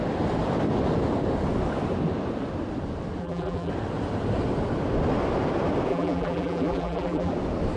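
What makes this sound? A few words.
ocean waves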